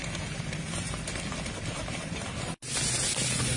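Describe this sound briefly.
A spoon stirring batter in a steel bowl with soft scraping and clinking.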